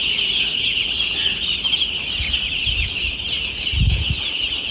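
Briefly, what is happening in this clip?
A shed full of four-day-old broiler chicks peeping all at once, a dense, steady high chirping.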